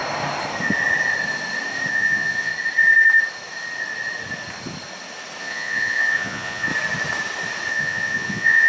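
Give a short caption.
Chorus of night insects.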